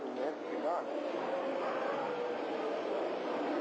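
Indistinct voices over a loud, steady background noise, with a few short rising and falling voice sounds in the first second.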